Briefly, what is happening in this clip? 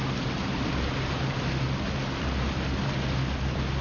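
Bass boat's outboard motor running steadily at cruising speed, a low engine drone under rushing wind and water noise.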